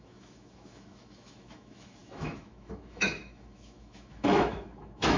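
A covered glass mixing bowl of dough being put into a refrigerator: quiet at first, then two light knocks, then two louder thumps near the end, the last like the fridge door being shut.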